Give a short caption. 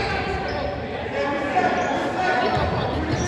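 A basketball bouncing on a hardwood gym floor during play, the thumps echoing in a large hall over the voices of players and spectators.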